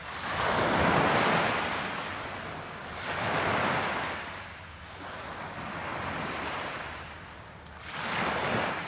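Ocean waves washing in on a shore: the surf noise swells and falls away three times, loudest about half a second in.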